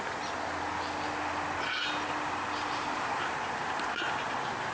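Hard plastic antenna parts rubbing and scraping as the feed is pushed into the dish mount, with one sharp click a little after four seconds.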